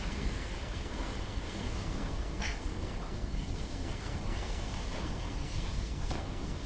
Part two of the formal tea meditation. After a short period of sitting meditation, Brother Phap Xa leads an incense offering, touching the earth (prostrations) and is joined in the refrains by participants. The participants bow to each other as a mark of gratitude repeating inwardly the line: A lotus to you, Buddha to be. Brother Phap Lich then prepares the tea and participants pass the cups around the group, bowing before receiving the tea. (Sennheiser 8020s either side of a Jecklin Disk on SD MixPre6)